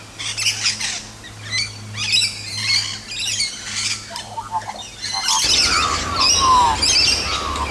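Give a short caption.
Wild birds chirping and calling, with some short falling whistles.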